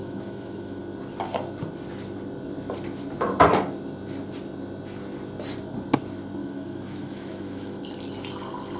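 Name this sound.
spoon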